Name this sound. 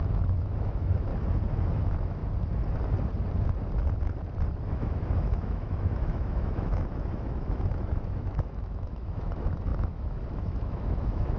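wind noise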